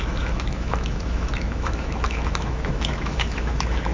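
Capuchin monkey chewing gummy bears: faint, irregular soft clicks of the mouth working on the chewy sweets.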